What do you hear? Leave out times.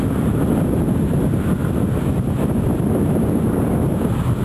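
Wind buffeting the microphone: a loud, steady rumble.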